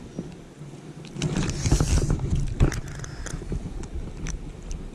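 Wind rumbling on the microphone, with rustling and small clicks of hands handling a small brown trout and working a spinner's hook out of its mouth. There is a brief hiss about two seconds in and a few sharper clicks near the end.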